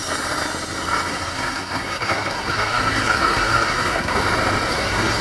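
Yamaha MT-15's 155 cc single-cylinder engine running steadily at cruising speed, with wind and road noise on the action camera.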